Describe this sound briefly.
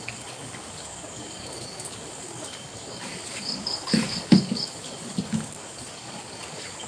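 Night insects.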